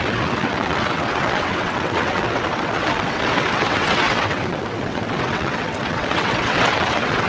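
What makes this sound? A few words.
rain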